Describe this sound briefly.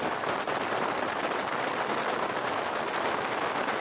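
Longboard wheels rolling at speed down an asphalt road: a steady rushing noise of urethane wheels on tarmac that holds at one level throughout.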